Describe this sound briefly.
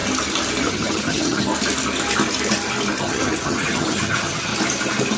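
Tap water pouring in a steady stream into a plastic basin already full of water, with some splashing in the basin.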